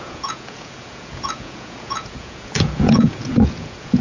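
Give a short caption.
Handheld camcorder being handled and its touchscreen pressed.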